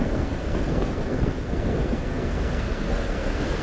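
Steady wind rush on the microphone over the Yamaha Fazer 150's single-cylinder engine running while the motorcycle is ridden at speed.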